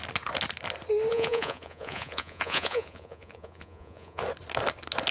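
Crunching of small chocolate biscuit sticks being chewed close to the microphone, a run of sharp crisp cracks, with a short hummed "mm" about half a second in.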